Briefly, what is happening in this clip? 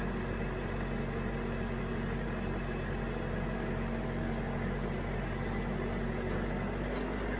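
Branson 5220 tractor engine running steadily as the tractor drives onto a flatbed trailer.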